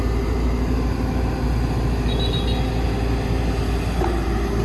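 Excavator's diesel engine running steadily under work, with a single metallic clank about three and a half seconds in.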